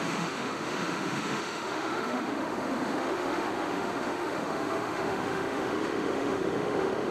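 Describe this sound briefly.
Railway track tamping machine working on ballasted track: a loud, steady mechanical din.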